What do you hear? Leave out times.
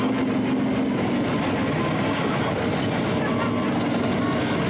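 Big mud truck's engine revving hard and held at high revs while the truck sits bogged down in deep mud water, barely moving.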